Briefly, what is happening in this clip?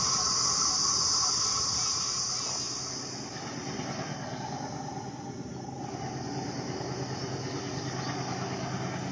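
Diesel locomotive running in the distance, its low engine hum and rumble slowly growing louder.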